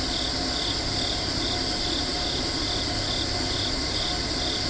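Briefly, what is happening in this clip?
Insect chorus of crickets or katydids: a steady high-pitched trill.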